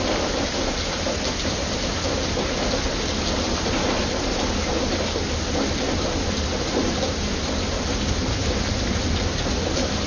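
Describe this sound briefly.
Steady rain falling during a thunderstorm, with a low rumble of thunder underneath.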